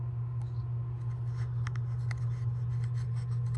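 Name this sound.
hum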